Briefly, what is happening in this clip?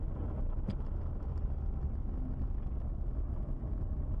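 Car driving on a snow-covered highway, heard from inside the cabin through a dashcam: a steady low rumble of engine and tyres.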